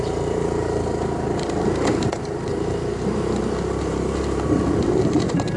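Motor scooter's engine running steadily while riding over a rough dirt road, with scattered knocks and rattles from the bumps.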